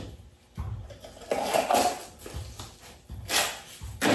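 Masking tape being peeled off a freshly painted metal fog light housing in several short tearing bursts, the loudest about one and a half seconds in.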